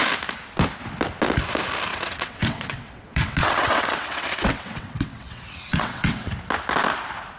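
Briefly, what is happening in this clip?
Consumer aerial fireworks firing in a rapid barrage.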